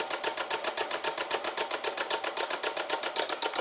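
Pulse motor built from microwave-oven parts running fast at 14 volts, its microswitch-switched coil pulsing the spinning magnet rotor. It makes a loud, rapid, even clicking clatter, and the bench is wobbling with it.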